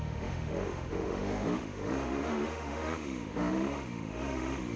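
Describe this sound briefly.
Dirt bike engine revving up and falling back again and again as the throttle is opened and closed while riding. It is heard close up from a helmet-mounted camera.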